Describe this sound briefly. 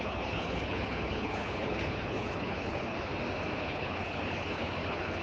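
Steady background noise of a large exhibition hall: a constant low hum under an even hiss, with no distinct voices or machine strokes.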